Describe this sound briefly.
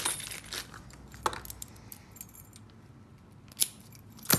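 Brass lock cylinders and keys clinking and jangling as they are handled and sorted by hand, in irregular sharp clicks, with plastic bags crinkling now and then.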